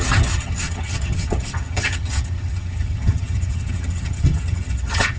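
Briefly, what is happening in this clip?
1000-grit sandpaper rubbing across a plastic headlight lens in short, irregular scraping strokes, over a low steady hum.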